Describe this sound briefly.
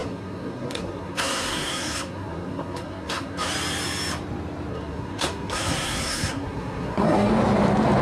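Total TDLI20025 20 V cordless drill/driver driving a 6 × 60 mm screw into a wooden board in a series of short trigger bursts, the motor's whine dropping in pitch as it comes under load.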